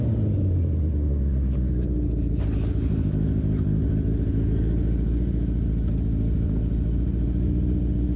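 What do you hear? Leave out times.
Kawasaki ZX10R inline-four engine held at steady high revs against the launch-control rev limiter.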